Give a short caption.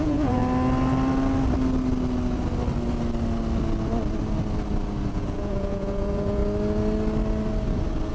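Suzuki GSX-R1000 K8 inline-four with a decatted dual exhaust, heard from the rider's helmet.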